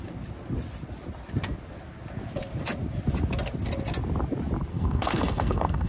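Scattered light metallic clinks and knocks over a steady low rumble, with a louder rattle about four and a half seconds in.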